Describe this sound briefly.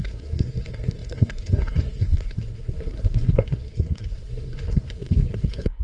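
Underwater sound picked up through an action camera's waterproof housing.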